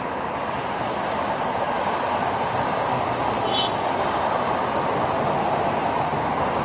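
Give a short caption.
Steady road traffic noise: cars passing continuously along a multi-lane city ring road, their tyres and engines blending into a constant rush.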